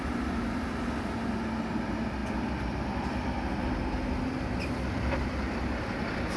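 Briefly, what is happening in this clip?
Heavy diesel engines of construction machinery running steadily.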